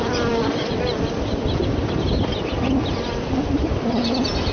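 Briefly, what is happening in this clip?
Honey bees buzzing at a hive entrance: a steady hum of many bees, with individual bees swelling and fading as they fly close past. A few brief taps stand out in the hum.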